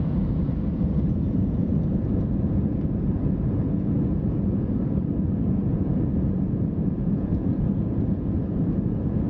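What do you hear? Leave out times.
Cabin noise inside a taxiing Airbus A319-131, its IAE V2500 engines at idle giving a steady rumble.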